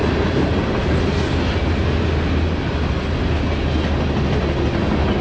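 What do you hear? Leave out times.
Freight train cars rolling steadily past at trackside: steel wheels running on the rails with a continuous low rumble.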